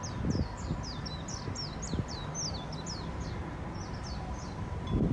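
A bird calling a quick series of high, falling chirps, about five a second, that thins out after about three seconds. Underneath is a steady low rumble, with two low thuds, one about half a second in and one near the end, that are the loudest moments.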